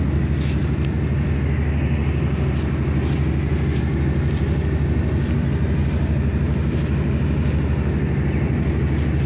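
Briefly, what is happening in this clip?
A steady low mechanical drone, like an engine or motor running at constant speed, with a thin high steady whine above it.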